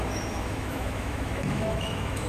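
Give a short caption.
A basketball bouncing on a wooden indoor court, a handful of separate thumps at uneven intervals, with short high squeaks of sneakers between them.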